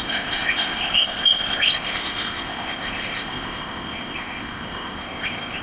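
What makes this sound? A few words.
birds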